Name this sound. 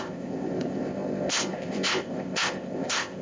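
hammer on anvil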